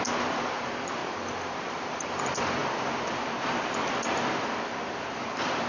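Computer keyboard keys clicking faintly in three short bursts of typing, a few keystrokes each, over a low steady hiss.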